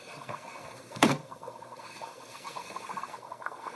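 Dry ice bubbling and gurgling in a bowl of water, with one sharp knock about a second in.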